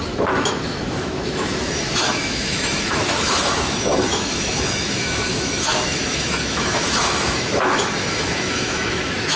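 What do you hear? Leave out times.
Automatic wire mesh fence panel welding machine, built to weld four mesh sheets at once, running through its cycles.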